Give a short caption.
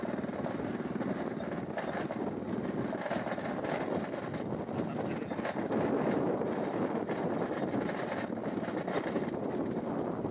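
Motorcycle engine running steadily while riding along a dirt road, mixed with the rush of wind.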